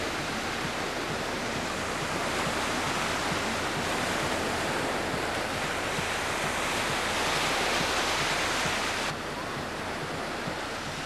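Ocean surf washing onto a sandy beach, mixed with wind buffeting the microphone. It swells a little around seven seconds in, then drops suddenly to a quieter level about nine seconds in.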